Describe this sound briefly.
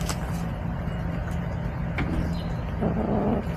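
Backyard hens clucking softly.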